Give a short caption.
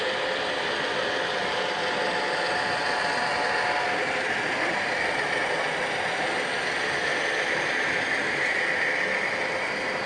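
HO-scale model freight train running past, Intermountain Norfolk Southern ES44DC locomotives and covered hoppers: a steady whir of motors and gearing with the rattle and clicking of small metal wheels on the rails.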